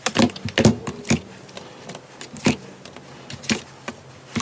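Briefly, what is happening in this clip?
Hands pressing, poking and squishing soft foamy slime, which gives sticky crackles and pops.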